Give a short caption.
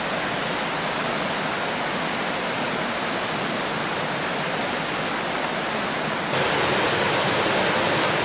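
Steady rushing of a flowing stream, an even hiss with no rhythm.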